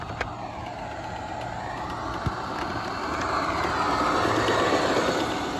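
Toy-grade New Bright Ford Lightning RC truck driving on asphalt: its electric motor and gears whine with the tyres hissing on the road, the pitch dipping and rising again as the speed changes. It grows loudest as the truck passes close, about three and a half to four and a half seconds in, with a single sharp click just under half a second in.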